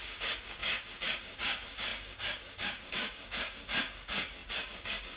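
A woman's rapid, forceful rhythmic breaths through pursed lips, about two and a half a second and evenly paced. This is a pumping breathing exercise with short sharp exhales, done while shrugging the shoulders up and down.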